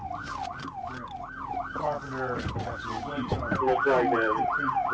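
Police car siren on a fast rising-and-falling yelp, about two to three sweeps a second. About two seconds in, a second, lower siren joins and grows louder.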